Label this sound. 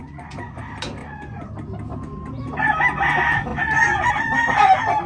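rooster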